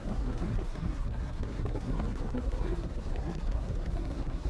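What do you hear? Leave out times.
Steady wind rush on the microphone of a motorcycle underway, over a low rumble of engine and road noise.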